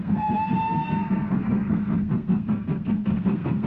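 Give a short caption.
GWR King class four-cylinder 4-6-0 steam locomotive No. 6000 King George V running under steam.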